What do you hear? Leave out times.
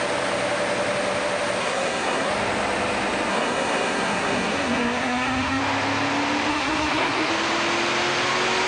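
The 5.4-litre V8 of a 2009 FPV XR8 GS on a chassis dyno, making a hard full-load power run.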